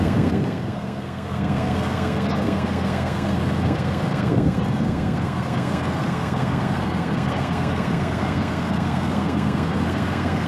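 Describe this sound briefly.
Caterpillar C15 ACERT six-cylinder turbo diesel of a Challenger MT945C tractor running steadily.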